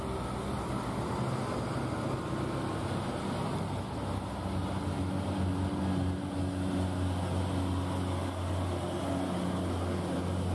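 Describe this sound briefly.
Heavy diesel trucks, Hino among them, driving past one after another, their engines a steady low drone under load.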